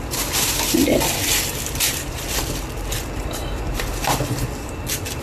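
Wooden spatula mashing and working soft-cooked rice in an aluminium pot for rice balls: soft squashing and scraping, with two sharp knocks about one and a half and four seconds in.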